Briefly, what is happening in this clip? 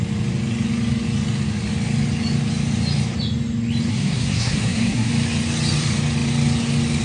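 Steady machine hum at a constant pitch.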